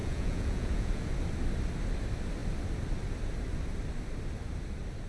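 Steady, loud rushing noise with a deep rumble and no clear tones or rhythm, easing off slightly near the end.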